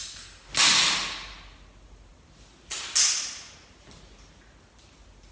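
SwingRite hinged swing-trainer club clicking sharply as it is swung: a pair of clicks about a second in, the second the loudest, and another pair about three seconds in, each ringing on in a bare tiled room.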